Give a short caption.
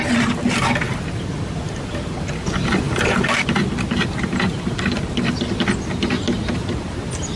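Screwdriver turning the worm screw of stainless steel hose clamps.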